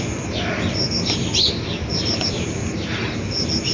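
Birds calling in the background: a run of three short high pips repeating about every second and a quarter, with one louder sweeping chirp about one and a half seconds in.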